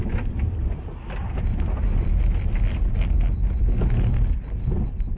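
Car driving on a wet highway, heard from inside the cabin: a steady low road rumble with many irregular ticks and knocks over it.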